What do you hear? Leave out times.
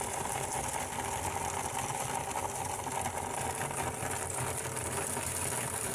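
Belt-driven meat grinder crushing dry papad pieces, a dense crunching and crackling over the hum of the machine.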